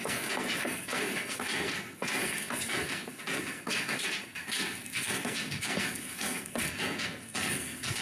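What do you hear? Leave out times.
A Hino 500 truck differential knocking and clicking irregularly as its ring and pinion gears are worked by hand at the pinion flange. The knocking is a sign of excessive gear backlash, which comes from worn bearings and a worn drive pinion and ring gear.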